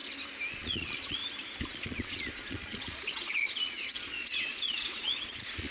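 Small birds chirping over and over, with many short calls that swoop up and down in pitch, over a low rumble with a few dull thuds.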